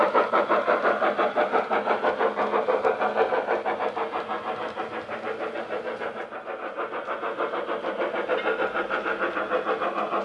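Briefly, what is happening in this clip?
Steam-locomotive chuffing from a model locomotive's DCC sound decoder, played through a small speaker in the tender.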